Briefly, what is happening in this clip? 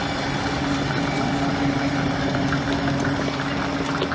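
Passenger train at the platform: a steady low hum from the carriages' machinery over a loud, even rumble.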